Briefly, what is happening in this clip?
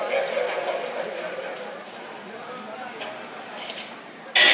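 Voices and chatter echoing in a large arena.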